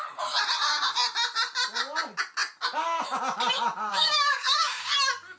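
Moluccan cockatoo squawking and cackling in a loud string of harsh calls, with a quick run of short rising-and-falling hoots about two and a half seconds in and shrill screeches a second later.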